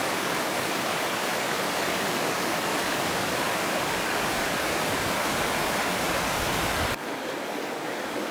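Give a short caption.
Rocky mountain stream running over boulders.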